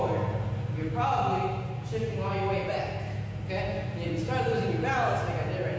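A voice talking over a steady low hum.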